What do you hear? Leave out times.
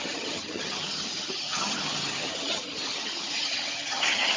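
Carpet-cleaning extraction wand spraying cleaning solution into the carpet and vacuuming it back up. The suction hiss is steady.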